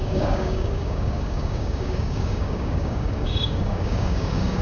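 Steady low rumble of street traffic, with one short high ring about three and a half seconds in.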